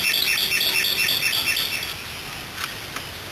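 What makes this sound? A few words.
bird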